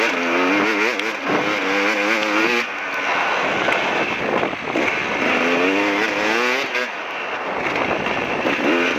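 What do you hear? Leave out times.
KTM 380 two-stroke dirt bike engine revving up and dropping back again and again as it accelerates and shifts under load, over a steady rush of wind and track noise.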